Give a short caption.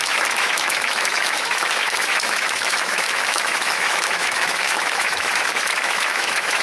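Concert audience applauding, a steady, dense clapping that holds at the same level throughout.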